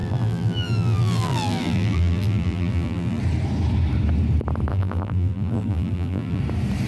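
Ambulance siren wailing, its pitch falling over about two seconds, heard over the steady low rumble of road and engine noise inside a moving car.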